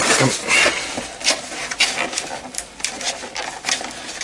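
Cardboard packaging and a fabric tool bag being handled: irregular rustles and small clicks, busiest in the first second, then sparser and fainter.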